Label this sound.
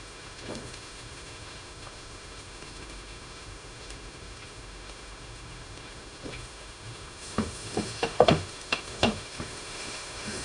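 frying food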